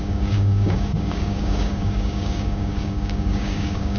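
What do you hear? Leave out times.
A large calligraphy brush dragging across paper in slow strokes: soft, irregular swishes and rasps, with a few light knocks, over a steady electrical hum.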